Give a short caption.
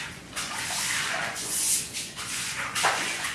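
Water poured from a plastic bucket splashing onto a tiled floor in several gushes.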